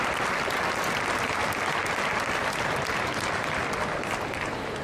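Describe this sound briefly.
Arena audience applauding steadily.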